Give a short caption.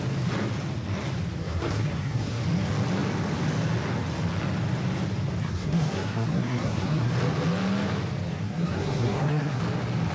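Several demolition derby cars' engines running hard together, revving up and down again and again as the cars ram each other.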